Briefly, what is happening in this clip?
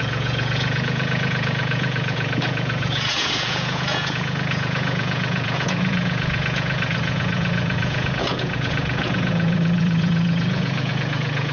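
Compact tractor engine running steadily, loud and close from the driver's seat.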